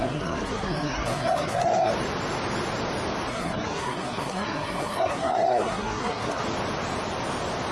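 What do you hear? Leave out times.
Dove cooing.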